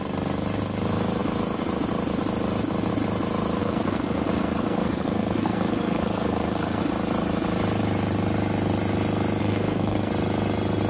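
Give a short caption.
Small engine running steadily with a rapid knocking beat, driving a belt-driven roller sugarcane crusher as cane stalks are fed through the rollers.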